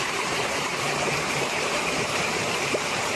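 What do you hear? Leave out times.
Shallow rocky stream rushing and splashing over stones, recorded close, as a loud, steady roar of water. Its tone shifts abruptly a few times.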